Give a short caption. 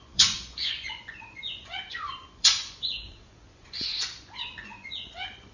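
Pet budgerigar chattering: a busy run of quick chirps and warbles, broken by several short, sharp, louder calls.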